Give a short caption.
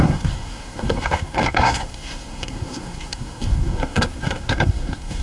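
Scattered clicks, knocks and rustles of things being handled inside a parked truck's cab, a few sharper knocks standing out now and then.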